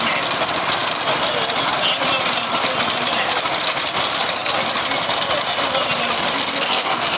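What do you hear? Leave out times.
A motor vehicle's engine running steadily at speed, under a loud, even rush of wind and road noise.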